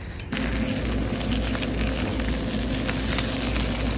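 Egg omelette sizzling in a stainless steel frying pan on a cooktop, a dense hiss with many fine crackles, over a steady low kitchen hum. It starts abruptly about half a second in.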